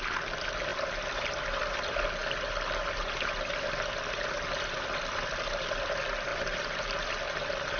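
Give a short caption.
Steady rain falling on leaves and ground, an even hiss of many fine drops, picked up by a trail camera's small built-in microphone.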